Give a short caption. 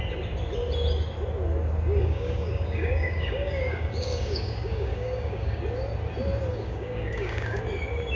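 Wild birds calling: scattered high chirps and whistles.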